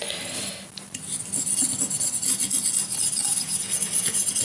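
Light clinks, taps and rustling of small tools and containers being handled on a work table, in short scattered clicks.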